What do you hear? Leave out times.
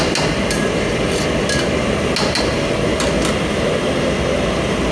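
A metal spoon clinking and scraping against a steel wok as chicken curry is stirred.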